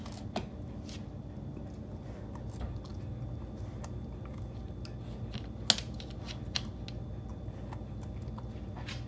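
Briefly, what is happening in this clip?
A Samoyed dog chewing a thin green vegetable: scattered crisp crunching clicks.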